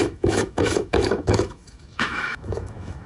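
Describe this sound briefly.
Plastic jar of dry breaded kushikatsu snack sticks being opened and rummaged through by hand: a quick run of clicks and crackles.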